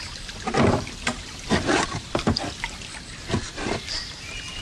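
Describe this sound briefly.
Water pouring and running steadily, with scattered sharp knocks.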